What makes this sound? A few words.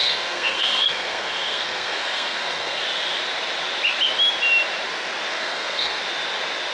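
bird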